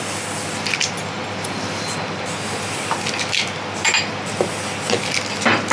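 A spatula scraping and knocking against a stainless steel mixing bowl as cookie dough is folded by hand. It comes as a few scattered short strokes, the loudest near the end.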